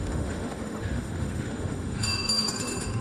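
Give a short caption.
Cycle rickshaw rolling along a city street: a steady rumble of wheels and road noise, with wind on the microphone.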